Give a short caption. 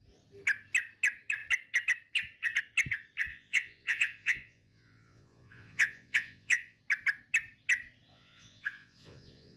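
Yellow-vented bulbul singing.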